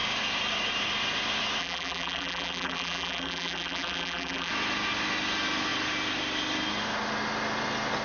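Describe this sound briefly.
Circular sawmill running, its large head saw sawing an oak cant: a steady machine drone.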